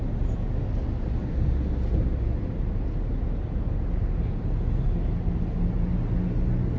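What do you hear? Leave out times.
Street traffic: a steady rumble of engines and road noise.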